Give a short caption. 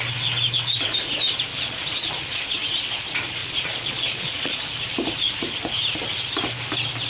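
A brood of dozens of ducklings peeping constantly, many short high calls overlapping into a chorus. A faint low hum comes and goes underneath.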